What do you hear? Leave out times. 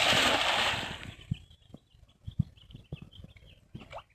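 A thrown cast net landing on the lake surface.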